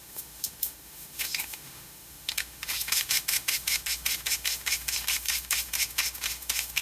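Small screwdriver driving screws into the plastic housing of a car's climate control panel: quick, irregular clicking, a few scattered clicks at first, then a dense run from about two and a half seconds in.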